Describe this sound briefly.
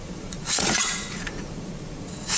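Chef's knife slicing the skin off fresh ginger.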